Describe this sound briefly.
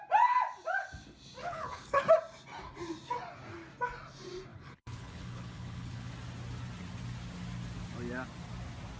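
A man laughing loudly in bursts, with other excited voices.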